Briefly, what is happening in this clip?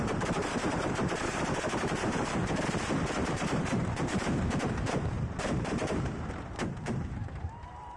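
Firecrackers packed inside a burning Ravan effigy going off.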